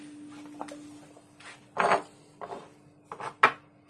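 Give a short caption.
Plastic and metal parts of a KJ Works M4 gas-blowback airsoft magazine being picked up and set down on a wooden workbench: irregular clicks and knocks.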